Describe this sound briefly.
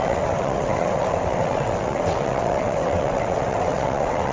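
Steady machinery noise: an even, unbroken rush with no strokes or changes.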